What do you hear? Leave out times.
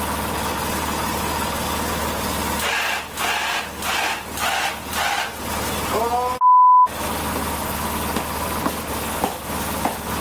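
Steady noise of a fan running.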